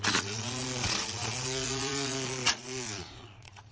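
Ryobi electric string trimmer running and cutting grass, its motor whine dipping and rising in pitch as the load changes, with sharp snaps as the spinning line hits the edging board. The whine falls away shortly before the end.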